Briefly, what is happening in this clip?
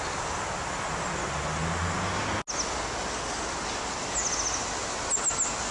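Outdoor ambience recorded on a camcorder microphone: a steady hiss of open air with a faint low hum, and small birds chirping.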